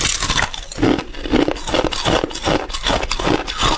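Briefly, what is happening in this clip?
Thin clear ice being bitten and chewed close to a lapel microphone.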